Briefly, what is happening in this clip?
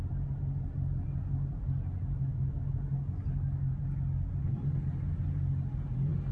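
Low, steady rumble of Dodge Charger V8 engines crawling along in slow traffic, heard from inside a car.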